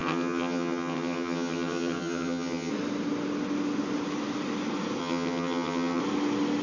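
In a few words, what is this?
excavator engine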